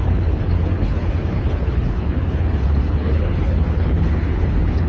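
Steady low rumble of background noise with faint voices in the distance.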